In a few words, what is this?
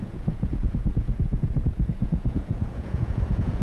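wind noise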